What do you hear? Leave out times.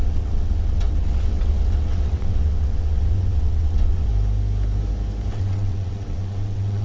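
Steady low hum and hiss with no distinct event.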